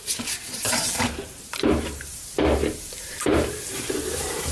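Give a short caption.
Gloved hands handle a rusty steel knife blade in a tub of liquid, making small splashes and knocks.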